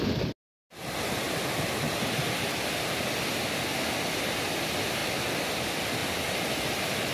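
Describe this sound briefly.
Muddy flash-flood water rushing in a swollen river, a steady, even rush of water.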